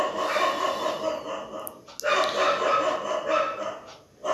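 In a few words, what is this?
dog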